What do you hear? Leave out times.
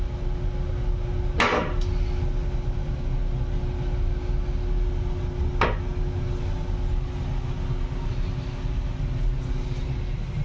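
A steady low rumble of room noise.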